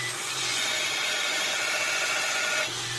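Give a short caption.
Belt grinder running while a high-speed steel knife blank is pressed against the belt: a loud, steady grinding hiss over the motor's hum, broken by a few abrupt cuts.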